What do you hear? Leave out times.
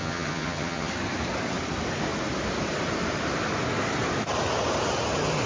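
Steady rushing of creek water over rocky falls and rapids below a footbridge, slowly growing louder.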